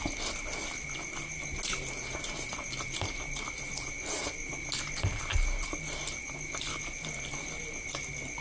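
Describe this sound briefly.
Close-up eating sounds.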